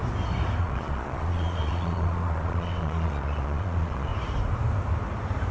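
Steady low outdoor rumble, with a few short high bird calls about once a second. The steam locomotive, moving slowly, is quiet, with no chuffing beat.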